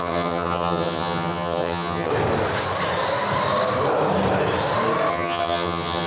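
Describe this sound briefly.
Several electric RC race cars running laps: their motors whine, rising in pitch as they accelerate and falling as they brake, again and again.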